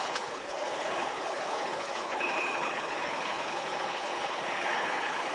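Steady street traffic noise: motorbikes and cars passing on the road, with a brief high beep about two seconds in.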